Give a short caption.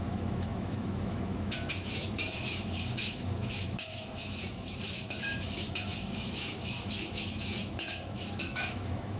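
Metal spatula scraping and clanking against a large iron kadai as rice and vegetables are stir-fried.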